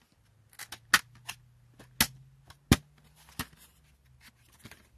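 Plastic DVD case and packaging being handled: several sharp clicks and taps, spaced a second or so apart.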